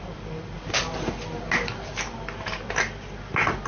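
A few short, sharp plastic clicks, the loudest about three and a half seconds in: a child-resistant cap being twisted off a plastic e-liquid bottle.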